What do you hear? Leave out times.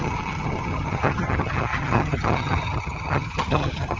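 Diesel engine of a mobile crane running under load, its pitch drifting up and down as it works, with sharp clanks and knocks from the steel load and rigging.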